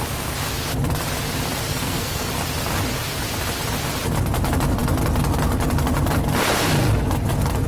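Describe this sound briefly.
A drag car's race engine idles loudly with a choppy, pulsing beat, heard up close from on the car's hood.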